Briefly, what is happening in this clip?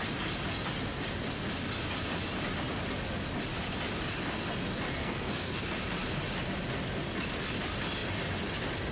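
N scale model diesel locomotive's DCC sound decoder playing a recorded GE C44-9W diesel engine.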